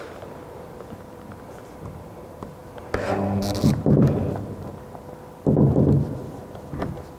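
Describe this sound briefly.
Corded electric drill boring a hole into a wooden wall board.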